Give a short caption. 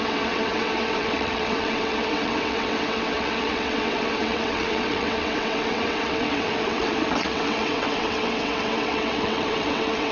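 Steady drone of an electric fan running.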